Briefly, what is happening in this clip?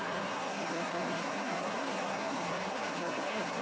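An engine running steadily at a high, even pitch.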